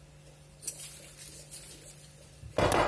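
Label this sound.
cutlery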